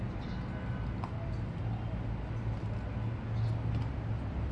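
Steady low engine rumble, with a few faint clicks.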